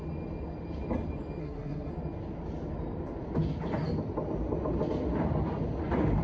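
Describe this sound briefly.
Metro train coming to a halt at a station platform.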